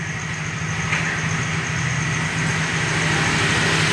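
Steady low hum with a rushing, engine-like rumble that grows slowly louder, and no speech.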